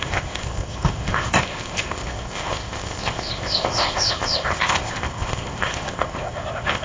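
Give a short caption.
A dog chewing a hand-held treat, with sharp clicks of its teeth on the treat now and then.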